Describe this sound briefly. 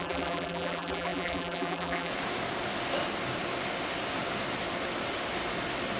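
VMC220L CNC vertical machining center cutting a bore in a cast housing with an end mill under flood coolant: a steady rushing hiss of coolant and cutting with a faint steady hum from the spindle.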